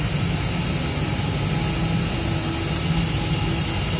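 Steady rushing noise of shop machinery running, with a low hum underneath and no distinct clicks or knocks.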